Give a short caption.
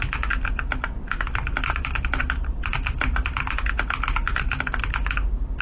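Typing on a Drop ALT low-profile mechanical keyboard with lubed and filmed Drop Halo Clear tactile switches and MT3 keycaps: fast runs of keystrokes broken by several short pauses. There is no spring ping, the stock springs having been swapped for 65 g ones.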